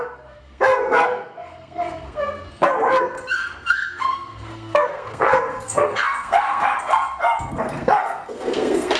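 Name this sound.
dog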